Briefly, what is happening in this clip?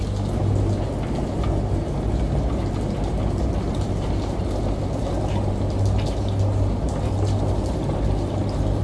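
Front-loading washing machine tumbling a load of laundry in the wash: water sloshing and splashing in the drum over a steady low hum.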